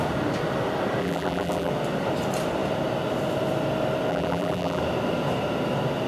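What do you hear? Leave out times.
Hanshin 1000 series electric train running slowly into an underground terminus as it brakes towards the buffer stop, heard from behind the cab.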